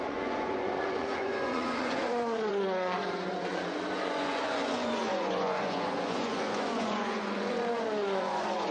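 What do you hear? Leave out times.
Race car engines at full race pace, several cars passing one after another with their engine notes falling in pitch.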